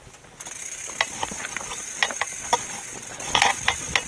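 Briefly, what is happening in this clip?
Irregular clicks and knocks from a mountain bike on rocky ground, with a mechanical ticking like a freehub's ratchet.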